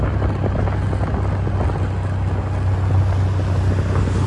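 A vehicle on the move, with wind rushing over the microphone: a steady rushing noise over a low, even drone.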